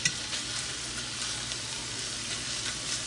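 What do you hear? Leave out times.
Shrimp sizzling as they pan-sear in a metal skillet, browning, while a utensil scrapes and taps against the pan as they are stirred.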